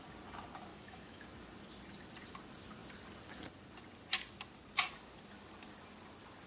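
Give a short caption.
Dual 1019 automatic turntable's record changer cycling: a few light mechanical clicks.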